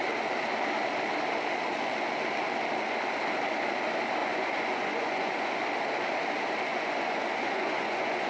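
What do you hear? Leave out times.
Lakewood adjustable box fan running, a steady rush of blown air.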